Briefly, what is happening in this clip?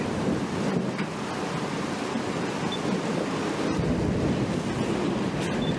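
Heavy rain falling steadily in a thunderstorm, with a low rumble of thunder underneath.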